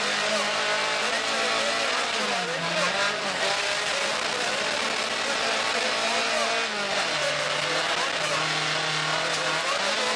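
Rally car engine running hard on a gravel stage, heard from inside the cabin, over a steady hiss of tyre and gravel noise. The engine pitch drops about two and a half seconds in and again about six and a half seconds in, then climbs back.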